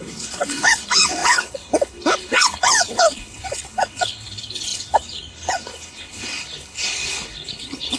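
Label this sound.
puppy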